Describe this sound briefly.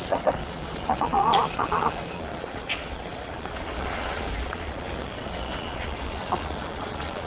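Crickets chirping steadily.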